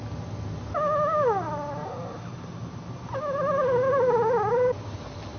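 Two-week-old Cairn Terrier puppy whining twice: a first call about half a second in that slides down in pitch, then a longer, louder, wavering whine that stops abruptly.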